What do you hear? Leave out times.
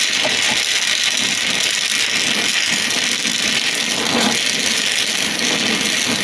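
Gas blowtorch flame hissing steadily as it heats a small steel pin held in a vise, ready for bending.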